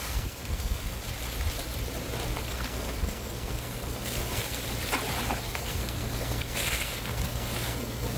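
Water sloshing and splashing as a person wades waist-deep through a pond, with a few louder surges of splashing midway and near the end. Wind buffets the microphone throughout as a steady low rumble.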